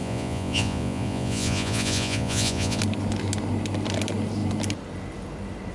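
Plastic bag of rice cakes crinkling and crackling in the hand as it is handled, over a steady low hum. Both stop abruptly about four and a half seconds in.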